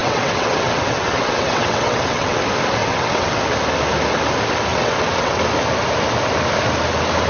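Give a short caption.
Fountain jets shooting up and splashing down into a water basin: a steady, even rush of falling water.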